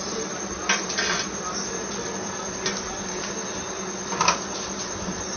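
A steady high-pitched whine, with a few light clicks and taps about half a second in and again near the end, as the opened laptop adapter's board and cable are handled.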